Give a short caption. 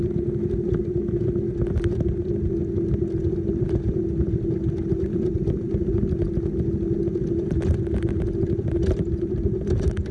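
Motorized wheelchair running fast along a road: a steady drive-motor whine over rumble from the wheels and wind on the microphone.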